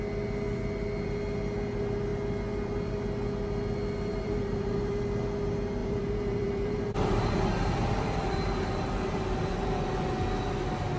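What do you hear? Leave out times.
Concrete mixer truck's diesel engine running while the truck drives.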